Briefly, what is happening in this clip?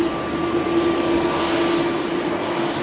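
Boeing 747-8i's four GEnx-2B turbofan engines running at taxi power: a steady jet hum with a held mid-pitched tone over a wash of engine noise, swelling gently now and then.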